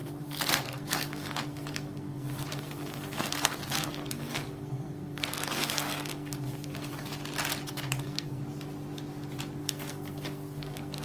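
Thin plastic shopping bag crinkling and rustling in irregular bursts as a kitten crawls around inside it. A steady low hum runs underneath.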